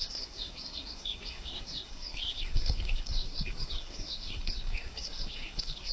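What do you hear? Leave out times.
Dense, continuous chirping and twittering of small songbirds, many short high notes overlapping.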